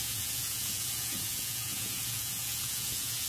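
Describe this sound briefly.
Slices of pork belly sizzling steadily in a nonstick frying pan, with an occasional faint pop of spitting fat.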